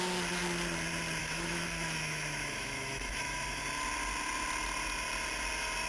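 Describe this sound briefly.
Skip Barber formula race car's four-cylinder engine running hard on track.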